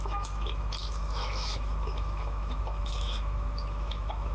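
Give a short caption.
Close-up eating by hand: wet, squishy chewing and lip-smacking of rice and beef in kare-kare's thick peanut sauce, with irregular small clicks of mouth and fingers working the sticky rice, over a steady low hum.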